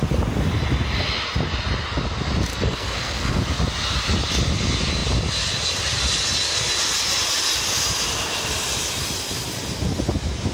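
Jet airliner engines on low final approach: a steady high whine over a deep rumble, strongest in the middle and fading near the end, with wind buffeting the microphone.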